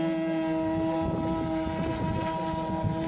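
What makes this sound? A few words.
model boat engine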